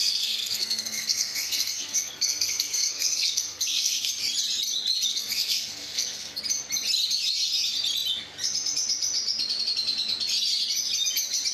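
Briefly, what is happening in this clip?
A flock of small caged birds chirping and chattering continuously in dense, high-pitched calls.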